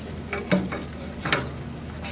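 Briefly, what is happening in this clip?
Marinated portobello mushrooms sizzling on hot grill grates, while a metal spatula scrapes under them and clicks against the grates as they are lifted off, at irregular intervals.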